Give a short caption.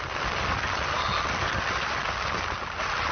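Strong storm wind buffeting the microphone in a gusting low rumble, over a steady rush of surf breaking on the beach.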